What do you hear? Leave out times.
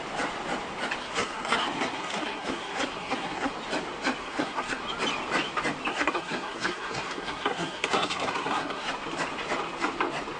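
Narrow-gauge steam locomotive NM25 hauling a passenger train, working hard: a steady, uneven run of exhaust chuffs mixed with the clicking of carriage wheels over rail joints.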